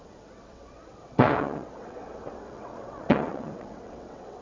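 Traditional Maltese colour aerial firework shells bursting: two sharp bangs about two seconds apart, each followed by a fading echo.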